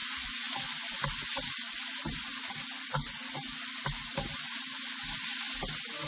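Chopped tomatoes and onions sizzling steadily in hot oil in a frying pan, with a wooden spatula knocking and scraping the pan at irregular intervals as they are stirred.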